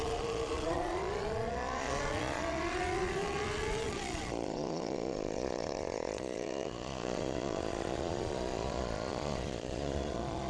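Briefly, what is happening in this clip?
Suzuki GSX-R 600 inline-four sport bike engine accelerating hard from a stop.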